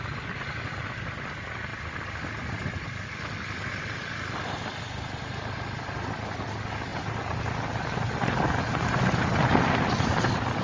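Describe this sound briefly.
A motor vehicle on the move.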